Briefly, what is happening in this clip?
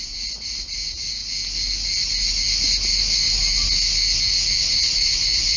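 Cicadas singing: a high, rapidly pulsing buzz that fades in and grows steadily louder.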